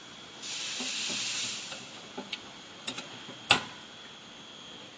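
Sheet-metal cabinet door on a polyurethane spray foam machine being shut and latched: a brief hiss about a second in, a few light clicks, then one sharp latch click near the middle. A faint steady high whine sits underneath.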